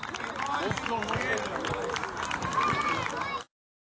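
Outdoor chatter and shouts of young children's voices, with scattered sharp knocks. The sound cuts off suddenly near the end.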